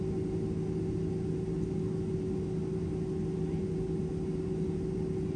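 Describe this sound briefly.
Boeing 767-300ER's wing-mounted turbofan engines idling while the airliner stands still, heard inside the cabin as a steady hum with a constant low tone.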